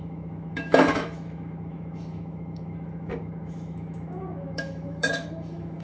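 Steel slotted serving spoon clinking and scraping against a stainless steel plate as chicken curry is ladled out: one sharp clank about half a second in, then a few lighter clinks. A steady low hum runs underneath.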